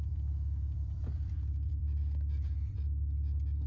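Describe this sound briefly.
Steady low rumble of engine and road noise heard from inside the cabin of a 1991 Mercedes-Benz 300TE with its 3.4-litre AMG 24-valve straight-six, driving along.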